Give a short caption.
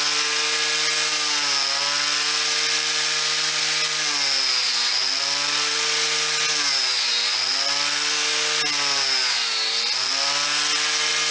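Corded angle grinder cutting into the solid French oak end of a water-wheel axle-tree.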